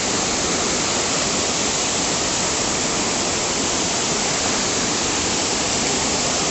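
Steady rush of water from a rain-fed forest stream running over rocks and small falls.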